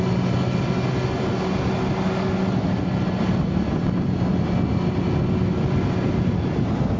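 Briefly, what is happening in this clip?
Motorcycle engine running on the move, heard from the rider's seat with wind rushing over the fairing.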